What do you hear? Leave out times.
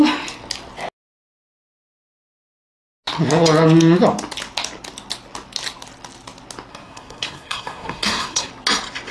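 Metal spoons clinking and scraping against plates in many short, irregular clicks as two people scoop up and eat their food.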